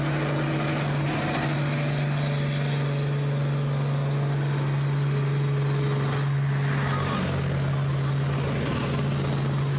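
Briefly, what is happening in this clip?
Heavily loaded Mitsubishi Fuso truck's diesel engine labouring uphill with a steady, deep engine note.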